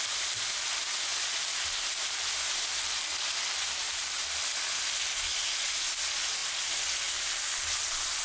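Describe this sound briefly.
Sliced wagyu beef frying in a black iron wok in beef fat, sugar and soy sauce.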